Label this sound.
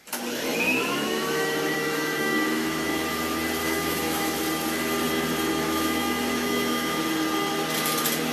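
vacuum cleaner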